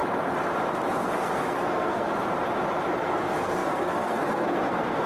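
Steady rumble of distant rail and road traffic, with a faint steady hum, swelling slightly about four seconds in.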